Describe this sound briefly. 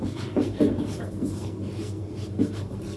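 Marker pen writing on a whiteboard in short, irregular strokes.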